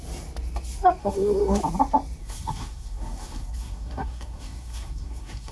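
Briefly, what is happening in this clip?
Hens clucking.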